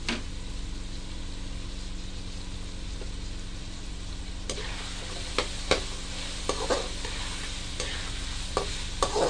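Chicken pieces and diced carrots sizzling in hot oil in a heavy black karahi, with a steady hiss. A spatula scrapes and knocks against the pan as the food is stirred: a couple of strokes at the start, then a run of them from about halfway through.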